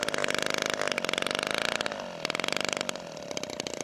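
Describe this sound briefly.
The 3W-55 two-stroke petrol engine of a 1/5-scale model Spitfire running, its pitch rising and falling with the throttle as the model taxis.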